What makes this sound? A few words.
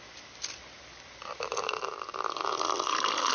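pouring water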